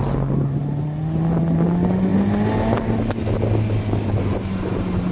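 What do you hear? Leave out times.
Honda S2000's four-cylinder engine under hard driving on a race track, heard from the open-top cockpit.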